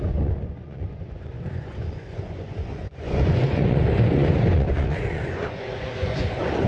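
Wind rumbling and buffeting on the microphone of a moving e-bike. It cuts out briefly about three seconds in, then comes back louder.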